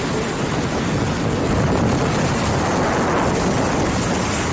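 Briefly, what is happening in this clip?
Rough sea breaking and washing over rocks below a seawall: a steady rush of surf, growing brighter and hissier now and then as waves break.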